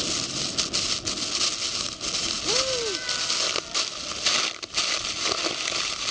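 Heavy spray and crashing water at the base of a huge waterfall: a dense, steady rush of noise, with droplets pelting the microphone in sharp crackles.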